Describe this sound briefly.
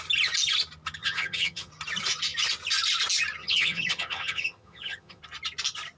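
Exhibition budgerigars chattering and squawking in harsh bursts.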